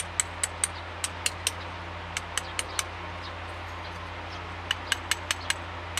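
Hand hammer tapping a chisel into a carved relief wall, light sharp taps about four a second, stopping briefly about three seconds in and then starting again.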